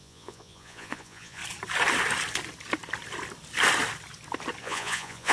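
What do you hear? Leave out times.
Muddy ditch water being bailed with a plastic bucket.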